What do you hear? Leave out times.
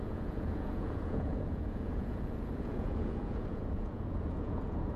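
Car driving through city streets: a steady low rumble of engine and tyre noise.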